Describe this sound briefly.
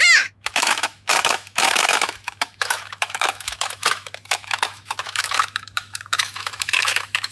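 Small clear plastic toy cases clattering and knocking against each other as a hand rummages through a basketful of them.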